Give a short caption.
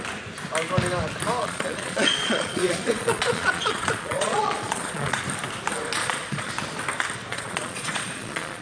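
Table tennis balls clicking irregularly off bats and tables around a sports hall, with voices talking in the background.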